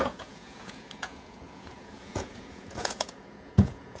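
Handling noises: scattered light knocks and rustles, with a sharper thump near the end.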